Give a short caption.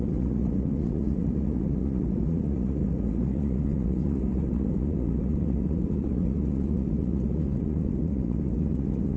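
Jet airliner cabin noise while the aircraft taxis on the ground: a steady, even low rumble from the idling engines and airframe, with no spool-up to takeoff power.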